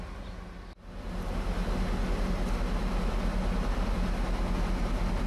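A heavy machine engine running steadily with a regular low throb. It drops away briefly about a second in, then comes back louder and keeps running evenly.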